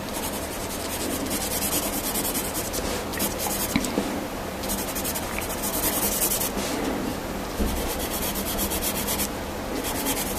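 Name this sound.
pencil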